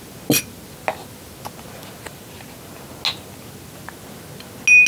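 Small clicks and knocks of a metal spoon and glass bowls being handled, with a sharp click a little past three seconds in. Near the end comes a ringing clink of the spoon against a glass bowl.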